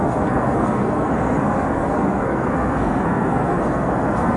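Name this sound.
bird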